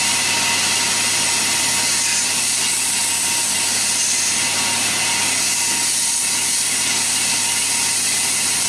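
Milling machine cutting a slot with a four-flute end mill, running steadily, with a continuous hiss from a light air jet blowing the chips out of the cut.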